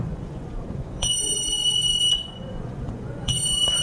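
Piezo buzzer of a homemade glass-break vibration alarm sounding two steady high-pitched beeps, each about a second long with a second's gap, after a faint click near the start. The beeps mean the piezo sensor has picked up a vibration and the timer IC has triggered the relay that drives the alert buzzer.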